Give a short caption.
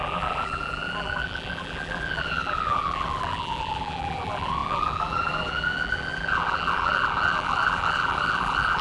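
Emergency-vehicle siren wailing in slow rises and falls.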